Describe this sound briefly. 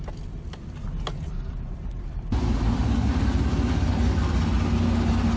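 Vehicle driving slowly over a bumpy dirt track, heard from inside the cab: low engine and road rumble with scattered clicks and rattles over the bumps.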